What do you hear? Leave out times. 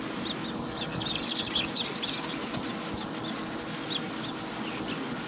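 Small birds chirping in the background.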